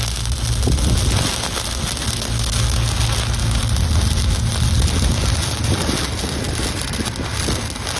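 Stick-welding arc crackling and sizzling steadily as the rod burns along a steel pipe joint, with a low steady hum underneath.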